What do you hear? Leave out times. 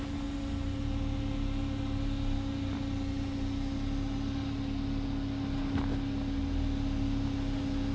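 Ford Bronco Sport SUV crawling slowly over a rocky dirt trail: a low, even engine rumble under a steady hum that does not change in pitch, with a couple of faint clicks from stones under the tyres.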